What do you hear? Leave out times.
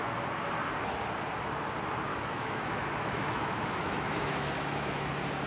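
Airbus A380 jet engines running: a steady rush of engine noise that shifts as the aircraft goes from climbing out to taxiing.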